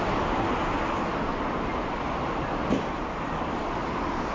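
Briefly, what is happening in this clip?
Continuous traffic noise from cars and vans passing on a busy multi-lane city street.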